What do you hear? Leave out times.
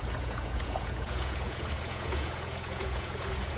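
Muddy stream flowing fast past a microphone held just above the water.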